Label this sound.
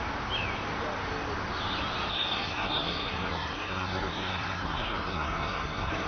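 bird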